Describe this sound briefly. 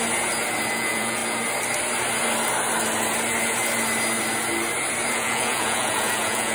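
Shark upright vacuum cleaner running on carpet, a steady motor drone that swells and eases slightly as it is pushed back and forth.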